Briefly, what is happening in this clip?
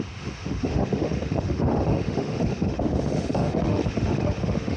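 Union Pacific mixed freight train rolling past at a road crossing, tank cars going by: an uneven low rumble and clatter of wagon wheels on the rails.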